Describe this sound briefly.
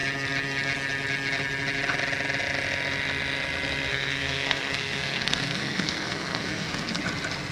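An N-scale model InterCity train running along the track.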